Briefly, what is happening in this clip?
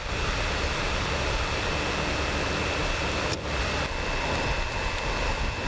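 Dometic rooftop RV air conditioner running steadily, with a steady high tone over its noise.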